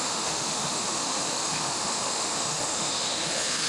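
Lit Primus lantern and Primus camp stove burners hissing steadily and evenly.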